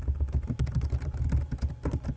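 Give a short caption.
Typing on a computer keyboard.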